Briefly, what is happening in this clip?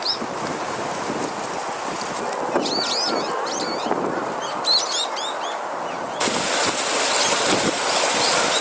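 Water rushing over rocks in a small stream, a steady noise.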